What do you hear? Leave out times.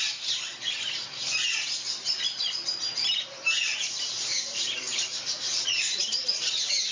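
A large flock of budgerigars chattering continuously, with many high chirps and warbles overlapping.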